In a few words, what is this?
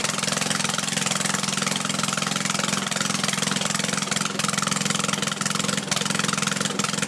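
lawn mower engine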